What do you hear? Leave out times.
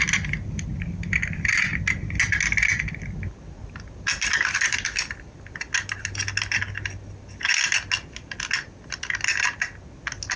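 Toy packaging being handled and opened by hand: irregular bursts of rustling, crinkling and clicking from plastic and cardboard.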